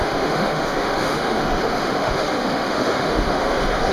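Steady rushing of a shallow river flowing over rocks, an even wash of water noise with no breaks.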